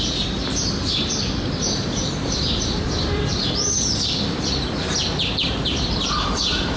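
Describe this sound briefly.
Small birds chirping in quick, repeated bursts of short high chirps over a low, steady background hum.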